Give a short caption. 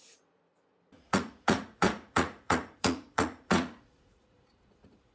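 Small hammer tapping on the metal hinge of an aluminium camera back door: faint handling clicks.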